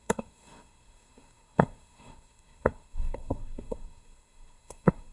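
Several faint, sharp clicks and taps of a stylus or pen on a drawing tablet during handwriting, with a patch of lighter scratchy taps about three seconds in.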